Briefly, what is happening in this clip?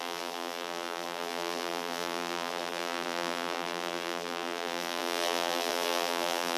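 Sea swell waves breaking on the beach.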